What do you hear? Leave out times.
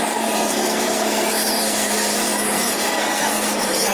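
Radio-controlled crawler dozer driving on its tracks: a steady whine of its electric drive motors and gearboxes.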